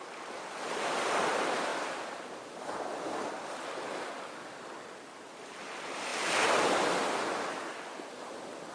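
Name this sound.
waves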